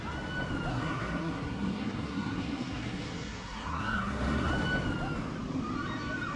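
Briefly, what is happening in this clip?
Roller coaster ride.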